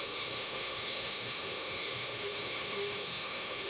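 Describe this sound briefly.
Power tool running steadily.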